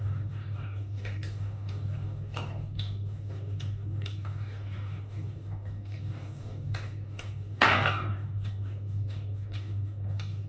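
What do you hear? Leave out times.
Tableware clinking: a steady run of small light clicks of dishes and utensils.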